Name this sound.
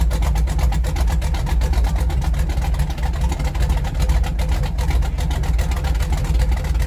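car engine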